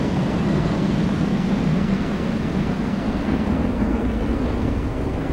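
Ariane 5 launcher's two solid rocket boosters and Vulcain main engine firing at full thrust while climbing just after liftoff: a loud, steady rushing noise with a deep low rumble. The higher part of the noise thins slightly about three and a half seconds in.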